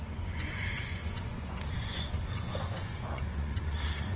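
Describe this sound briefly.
Steady low rumble of a car driving slowly, heard from inside the cabin.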